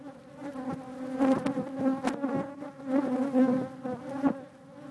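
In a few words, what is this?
bees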